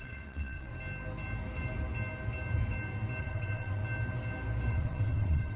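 Norfolk Southern locomotive horn sounding a steady, held chord in the distance, heard from inside a moving car over the low rumble of its road noise.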